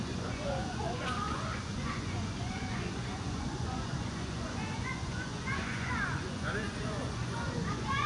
대한민국 서울특별시 서초구 양재2동 236 양재시민의숲 - Yangjae Citizens Forest, Children Playing, Cicada
Yangjae Citizens' Forest, Summer weekend. childrens playing traditional games, cicada
양재시민의숲, 여름 주말. 무궁화꽃이 피었습니다, 매미